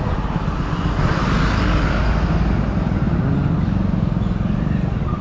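A two-wheeler's small engine running steadily while riding at low speed, with a fast, even pulsing rumble under road and wind noise. The rush of noise swells about a second in, then eases.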